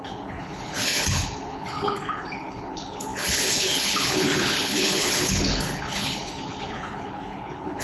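Bathroom sink tap running into the basin in short spells, the longest starting about three and a half seconds in and another near the end, with a few dull thumps.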